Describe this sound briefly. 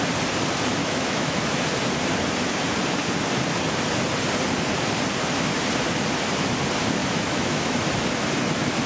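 Loud, steady rush of water from a stream swollen by bad weather, running unbroken throughout.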